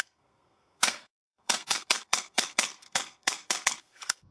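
Black air pistol making sharp snaps: a single snap, a louder one about a second in, then a quick even run of about a dozen, roughly five a second.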